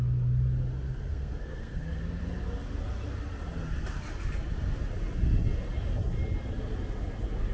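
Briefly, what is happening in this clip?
Street ambience.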